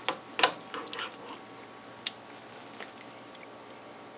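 Soft scrapes and squishy taps from a spatula lifting tender cooked sweet potato and apple onto a ceramic plate, several in the first second and a half and one more light tap a little past two seconds.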